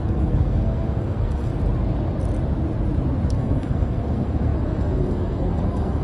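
Steady low rumble of city street traffic, with a few faint crinkles of plastic.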